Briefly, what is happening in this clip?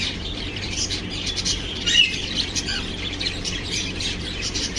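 A flock of cockatiels chirping and chattering without pause, many short high calls overlapping, with an occasional louder squawk.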